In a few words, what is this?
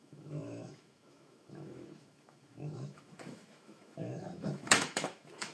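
dog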